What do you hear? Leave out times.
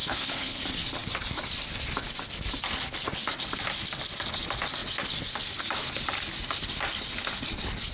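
Sandpaper rubbed by hand over the plastic body of a Power Wheels ride-on toy in quick back-and-forth strokes, scuffing the surface before it is spray painted.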